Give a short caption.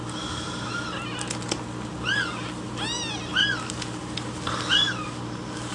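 Newborn kitten mewing.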